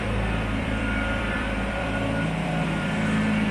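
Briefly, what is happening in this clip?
Kubota BX23S subcompact tractor's three-cylinder diesel engine running as it drags a box blade across a dirt floor to grade it.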